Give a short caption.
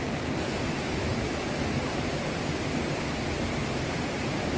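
Molochny waterfall's falling water: a steady, even rush with no breaks.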